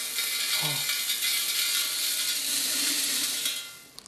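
Dry diced potatoes pouring out of a large tin can, a steady, dense rattling rush of many small hard pieces that stops just before the end.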